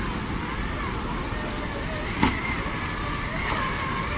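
Traxxas TRX-4 RC crawler's brushed electric motor and gearbox whining, the pitch wavering up and down with the throttle as it crawls over rock. There is a single sharp knock about two and a half seconds in.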